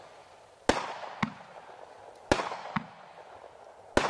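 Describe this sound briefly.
World Class Fireworks 'America's Pastime' multi-shot firework cake firing shot after shot.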